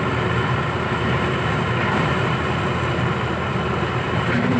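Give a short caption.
Komatsu PC120-5 hydraulic excavator's diesel engine running steadily, with several short knocks and clanks over it.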